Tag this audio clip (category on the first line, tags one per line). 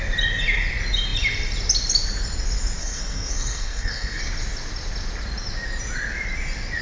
Soundscapes > Nature
alice-holt-forest
data-to-sound
field-recording
sound-installation
nature
Dendrophone
artistic-intervention
weather-data
soundscape
phenological-recording
raspberry-pi
natural-soundscape
modified-soundscape